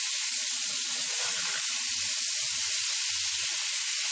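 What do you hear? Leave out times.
Catfish fillets sizzling steadily in butter in a hot cast iron skillet as they blacken.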